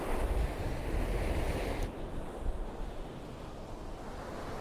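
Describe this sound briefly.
Ocean surf breaking on the beach, swelling in three surges, with wind buffeting the microphone and adding a steady low rumble.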